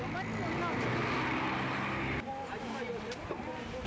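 Street-market hubbub: several people talking over the steady noise of a motor vehicle running close by. The vehicle noise cuts off abruptly about two and a half seconds in, leaving only the voices.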